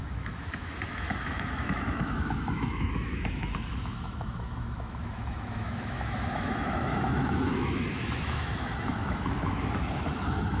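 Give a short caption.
Road traffic: cars and pickups passing one after another on a multi-lane road, the tyre and engine noise swelling and fading as each goes by.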